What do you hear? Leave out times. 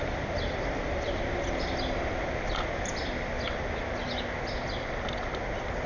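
Backyard birds chirping with many short, high notes throughout, over a steady outdoor background rumble. There are a few louder knocks.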